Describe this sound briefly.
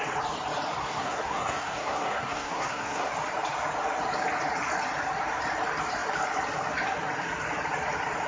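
Heavy rain falling steadily and splashing on waterlogged ground.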